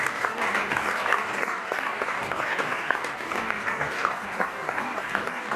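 Seated banquet audience applauding steadily, a dense sustained round of clapping that breaks out as the speech ends.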